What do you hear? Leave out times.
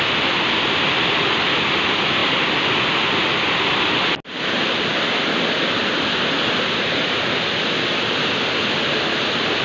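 Steady rushing of a large waterfall heard close up, a dense even wash of falling water.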